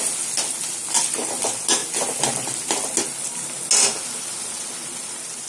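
Steel ladle stirring and scraping thick tomato masala in a metal kadai, with scattered metal-on-metal clinks, then one sharp clack of the ladle against the pan about three and a half seconds in. A faint sizzle continues under it and fades after the stirring stops.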